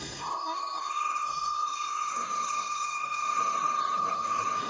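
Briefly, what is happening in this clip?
Whistles of State Railway of Thailand steam locomotives 850 and 824 sounding for departure. It opens with a lower chord of several steady notes.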